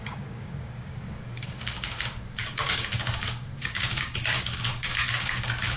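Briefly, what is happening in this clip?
Typing on a computer keyboard: rapid runs of keystrokes in bursts, with brief pauses between them, over a steady low hum.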